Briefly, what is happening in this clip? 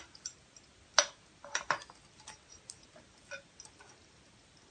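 Scattered light clicks and small metallic clinks from handling a ceiling fan's light kit while its wires are pushed into push-in connectors.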